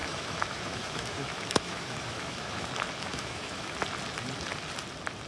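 Hot oil sizzling steadily in a steel wok over a wood fire, with scattered sharp crackling pops and one louder pop about one and a half seconds in.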